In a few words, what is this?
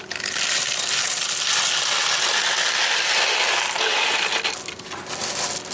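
pebbles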